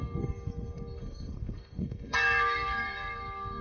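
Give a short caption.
Church bell hung in a freestanding wooden bell frame, tolling slowly.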